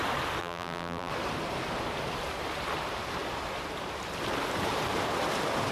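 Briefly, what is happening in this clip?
Ocean surf washing against shoreline rocks, with wind on the microphone.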